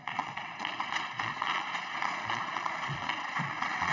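Applause from the deputies in the chamber: many hands clapping, a dense run of claps that begins a moment in and carries on.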